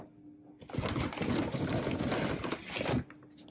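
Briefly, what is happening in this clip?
Dried lamb braid chews rustling and crinkling as they are handled and put into a plastic tub, with light clicks and taps.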